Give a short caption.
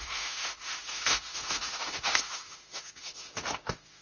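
A foam mounting pad being peeled and pulled off the plastic base of a 2009 Chevy Cobalt power side mirror.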